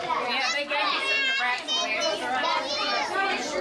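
Young children's high-pitched voices talking and calling out, overlapping one another without a pause.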